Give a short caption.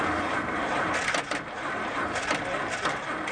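Lycoming V-12 engine of a 1936 Duesenberg, just after starting, running unevenly with crackling pops.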